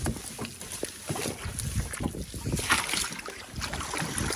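A kayak being shoved off and paddled: irregular knocks and splashes of a paddle working the water, with a louder splash about three seconds in and wind noise on the microphone.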